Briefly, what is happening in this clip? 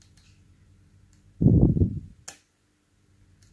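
Light, scattered metallic clicks of a thin pick working the side pins of an ASSA Ruko Combi Plus high-security cylinder under light tension.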